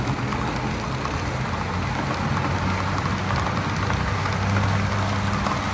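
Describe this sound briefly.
Model freight train rolling past on a curve of track.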